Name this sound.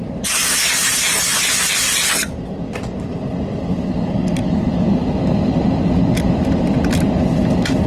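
compressed air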